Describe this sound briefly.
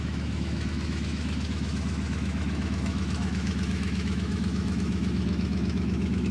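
Propeller-driven aerobatic monoplane's piston engine and propeller heard from the ground.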